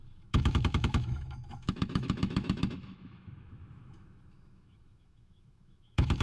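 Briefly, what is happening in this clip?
Browning M2 .50 caliber heavy machine gun firing short bursts.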